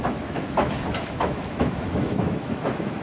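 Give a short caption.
Passenger train running across a steel trestle viaduct, heard from an open carriage window.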